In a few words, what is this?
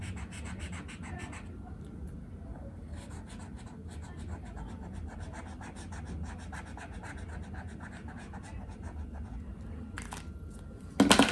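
marker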